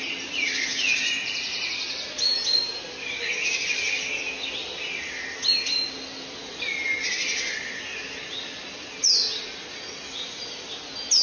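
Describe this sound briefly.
Several birds calling and singing over a steady background hiss, with overlapping chirps and warbled phrases.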